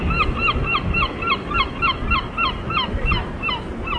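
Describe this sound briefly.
A gull calling.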